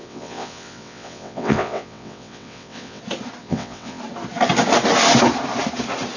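Cardboard boxes being handled and rummaged: quiet rustling and scraping with a few light knocks, and a louder stretch of rustling about four and a half seconds in.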